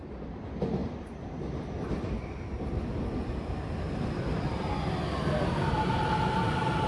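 Tobu 50000-series electric commuter train pulling into the station. The wheel and track rumble grows louder as it comes alongside, with a couple of sharp knocks early on. A whine from the motors falls in pitch as it brakes, then holds steady.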